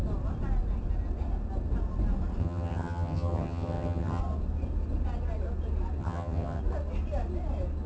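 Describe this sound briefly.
Running noise of a JR West 103 series electric train heard inside the cab.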